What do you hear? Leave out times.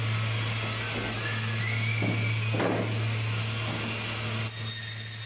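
Braher Medoc table band saw running with a steady motor hum.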